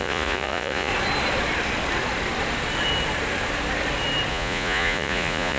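Busy city street ambience: a steady rumble of traffic with scattered voices of passers-by, and a couple of short, faint high beeps.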